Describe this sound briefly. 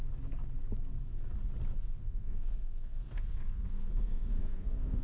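Suzuki Jimny's engine crawling slowly over rough, axle-twisting off-road ruts, heard from inside the cabin: a low steady drone whose pitch rises and falls gently a few times, with scattered knocks and bumps.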